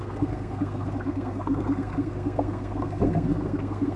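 Aquarium air bubbler running: a rapid, steady stream of bubbles gurgling up through the water over a steady low hum, with a louder burst of bubbles a little past three seconds in.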